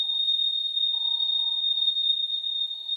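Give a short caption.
Proscenic P8 Max cordless stick vacuum running with a steady high-pitched motor whine as it cleans carpet.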